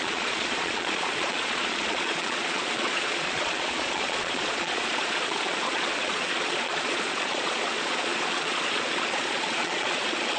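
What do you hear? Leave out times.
A shallow, rocky stream flowing over and between stones, a steady, even rush of water.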